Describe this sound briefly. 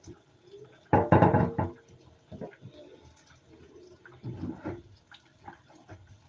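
Dishes being washed by hand at a kitchen sink: water running in short spells, with repeated knocks and clatters of dishes being handled.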